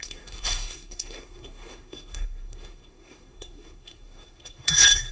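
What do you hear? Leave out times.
Close-miked eating: crunchy bites into a fried samosa and steady chewing, with a few sharp crisp crunches.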